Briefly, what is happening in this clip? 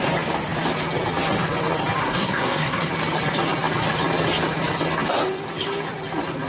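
Bathing water running and splashing in a small concrete bathroom, a steady watery hiss.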